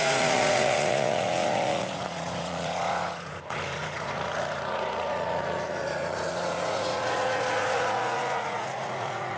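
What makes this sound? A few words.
boat engine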